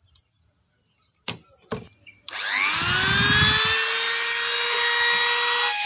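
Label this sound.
rotary tool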